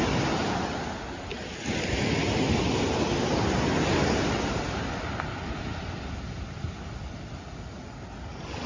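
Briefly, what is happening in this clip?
Ocean surf breaking and washing up a sandy beach, the wash rising and falling in several swells, with wind rumbling on the microphone.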